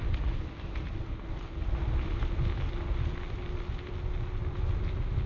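Wind buffeting the microphone as it moves along a street, with a low, uneven rumble of road noise and a faint steady tone underneath.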